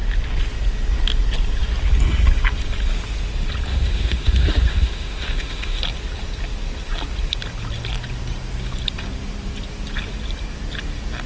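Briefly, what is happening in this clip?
A hooked fish thrashing at the surface beside a kayak: water splashing and sloshing, with many scattered light crackles and clicks over a steady low rumble.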